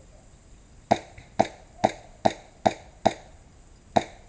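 Airsoft gun fired semi-automatically: six sharp pops with a short ring after each, about two a second, then after a pause two more near the end.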